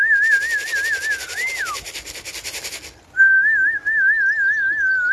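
A person whistles two long calls to bring Birmingham Roller pigeons into the loft. Each call is a wavering, warbling note that ends with a quick rise and drop in pitch. A fast, even rattle runs under the first call.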